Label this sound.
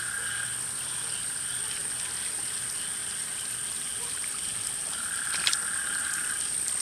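frog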